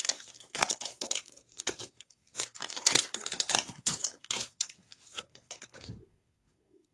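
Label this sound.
foil wrapper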